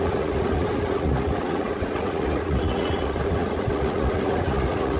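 Steady mechanical hum and rumble with one constant mid-pitched tone, and a few low knocks.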